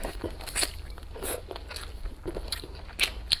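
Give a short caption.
Close-miked biting and chewing of fried pork ribs: a steady stream of short, irregular clicks and crunches from the mouth and food.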